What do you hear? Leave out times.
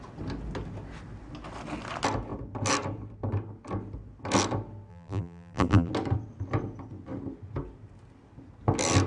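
Irregular clicks, clinks and knocks of a ratchet wrench and metal hardware as the nuts holding a fuel pump assembly's flange to a car gas tank are worked off and the parts handled.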